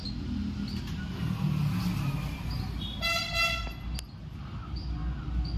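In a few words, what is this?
vehicle horn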